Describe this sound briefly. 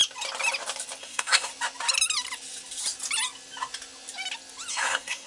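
A small animal's high-pitched squeaky whines and squeaks, in short wavering calls repeated throughout.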